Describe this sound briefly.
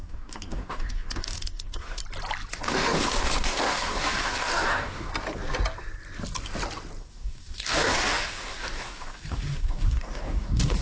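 Hooked tarpon thrashing at the surface, in three bursts of splashing.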